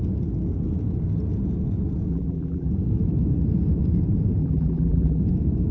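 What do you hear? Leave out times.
Steady low rumble of a jet airliner's cabin in flight, engines and airflow noise with no distinct events.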